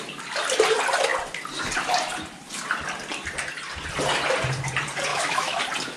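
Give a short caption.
Water sloshing and splashing unevenly around legs as people wade through a flooded mine tunnel.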